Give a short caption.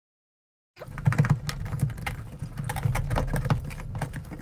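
Irregular clicking, knocking and rattling of plastic and sheet metal as an optical drive is worked loose by hand from a small desktop computer case.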